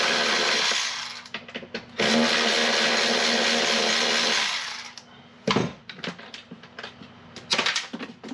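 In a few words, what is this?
power tool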